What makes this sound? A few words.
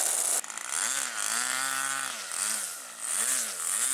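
model airplane engine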